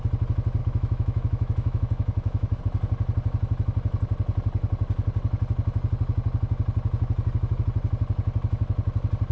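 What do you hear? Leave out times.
Honda FourTrax Foreman ATV's single-cylinder engine idling steadily, its firing pulses even and unchanging.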